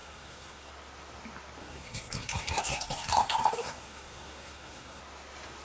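Water pouring from a terracotta jug into a small clay cup, a short faint trickle and splash lasting about two seconds.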